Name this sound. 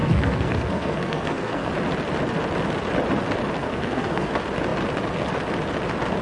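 rain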